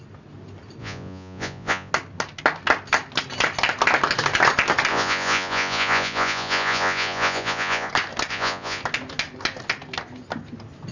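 Audience clapping: a few scattered claps grow into full applause within a couple of seconds, hold, then thin out and die away near the end.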